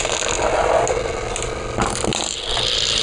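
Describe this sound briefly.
Handling clatter on a small home-built pulse motor rig.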